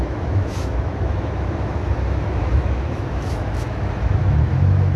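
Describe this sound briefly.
Steady wash of rain and road traffic on a wet street, with a deep low rumble throughout.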